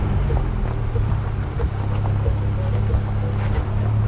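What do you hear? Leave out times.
Engine of a four-wheel-drive off-road vehicle running as it drives a rough dirt trail, its pitch rising and falling several times with the throttle over a steady rumble of tyres and road noise.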